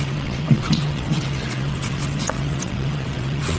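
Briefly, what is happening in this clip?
A pug puppy digging and pawing at a fleece blanket: faint, irregular scratching and rustling, with a steady low hum underneath.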